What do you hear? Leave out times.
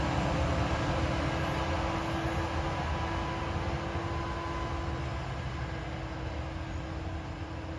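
NJ Transit ALP-45DP dual-mode locomotive running on its diesel engines as it pulls away.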